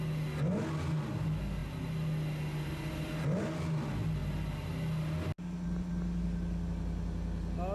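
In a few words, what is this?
car engine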